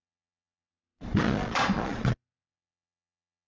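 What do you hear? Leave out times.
Kitchen axe forged from a tractor disc-plough blade chopping slices off a green banana stem: four sharp chops in three short bursts, with dead silence between them.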